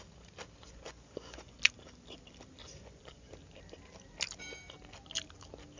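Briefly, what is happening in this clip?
Close-miked chewing of pork adobo and rice, with sharp, irregular mouth clicks and smacks over a steady low hum.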